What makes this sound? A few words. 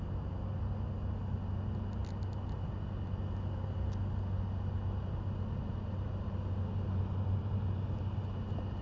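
truck engine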